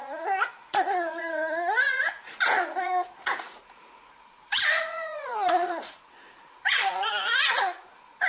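Cavalier King Charles Spaniel puppy whining and yipping in protest at being held and kissed: about six drawn-out cries that waver up and down in pitch, with short gaps between them, the loudest starting about four and a half seconds in.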